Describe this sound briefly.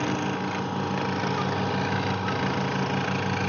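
Electric woodworking power tool running steadily, its motor humming with a fast rattle.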